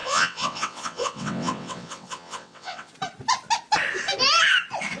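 A baby belly-laughing in quick short bursts, with a louder peal of laughter about four and a half seconds in and again near the end.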